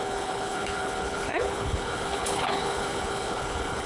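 Glass sample vials being pushed into an autosampler tray: a short rising squeak as one is pressed into a tight slot about one and a half seconds in, then a few light clicks, over a steady hum from the lab instruments.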